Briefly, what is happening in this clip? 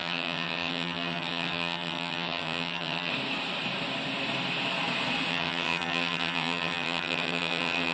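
Large log bandsaw sawmill running steadily: a constant, even machine noise from its motor, belt-driven wheels and blade.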